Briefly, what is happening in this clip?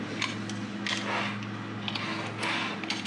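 Cast-iron table of a Centec milling machine scraping and rubbing as it is slid along its freshly oiled dovetail slide, in a series of short, irregular strokes.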